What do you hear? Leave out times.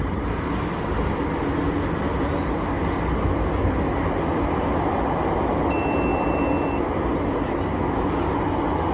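Metro train running, heard from inside the carriage.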